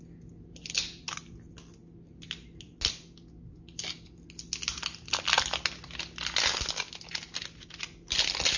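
Clear plastic wrap being peeled and torn off a plastic putty tub by hand, crinkling in irregular bursts that come thickest in the second half.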